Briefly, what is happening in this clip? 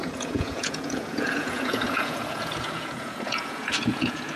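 Model railway trains running on the layout.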